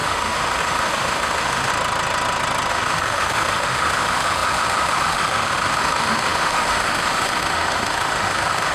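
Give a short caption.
Case IH Farmall 95U's 4.5-litre four-cylinder turbo diesel idling steadily just after starting.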